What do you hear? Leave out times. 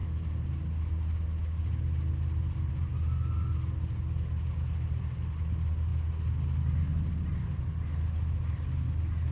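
Snowmobile engines running with a steady low hum.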